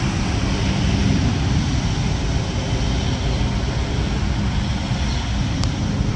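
Distant Mack MRU garbage truck's diesel engine running steadily, a low hum under an even rush of noise, with a brief click about five and a half seconds in.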